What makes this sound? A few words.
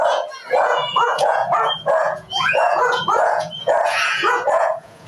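dog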